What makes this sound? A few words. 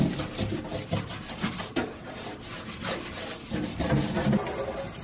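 sink scrubbing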